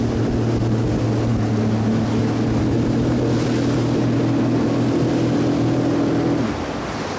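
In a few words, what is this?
outboard motor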